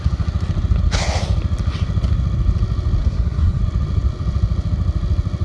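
Four-wheeler (ATV) engine idling steadily, with a short scraping sound about a second in.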